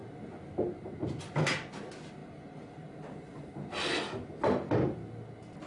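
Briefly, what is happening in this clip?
Scattered knocks and clunks of bar clamps and a cordless drill being handled against a plywood cabinet carcass, about eight separate hits.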